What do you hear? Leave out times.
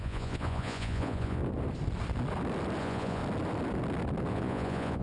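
Rushing air in skydiving freefall blasting a helmet-mounted camera's microphone: a loud, steady roar of wind noise.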